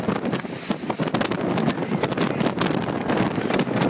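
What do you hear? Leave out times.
Strong wind buffeting the microphone in constant gusts, over the rush of big storm waves breaking against the pier.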